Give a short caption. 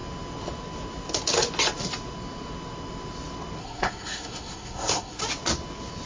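Trading cards being handled and set down on a table: irregular sharp clicks and taps of card edges and stacks.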